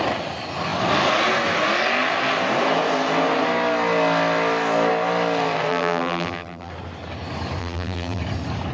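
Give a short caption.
Drag cars doing burnouts.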